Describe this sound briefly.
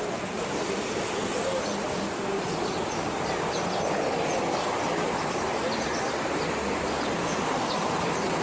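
Street traffic on a busy city avenue.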